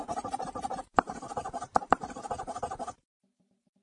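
Pen scratching across paper in quick strokes, with a few sharp taps of the pen, stopping about three seconds in.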